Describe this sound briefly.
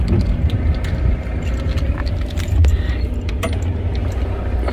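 Cab door and keys handled, with scattered clicks and knocks.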